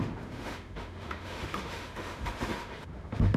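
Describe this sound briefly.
A dishwasher being shifted and nudged into its cabinet opening by hand: scraping and rustling with several sharp knocks of the unit against the cabinet frame.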